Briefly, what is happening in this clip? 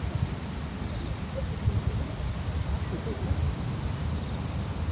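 Crickets trilling in the grass.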